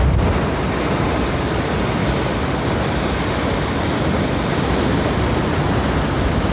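Sea surf breaking on rocks and washing over a pebble shore, a steady rushing wash. Wind buffets the microphone in gusts for the first half-second.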